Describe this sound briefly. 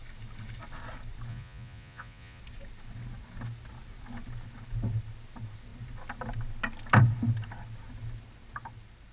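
Water lapping and slapping against the hull of a small boat on choppy water, with scattered knocks and clicks from rod and landing net being handled in the boat.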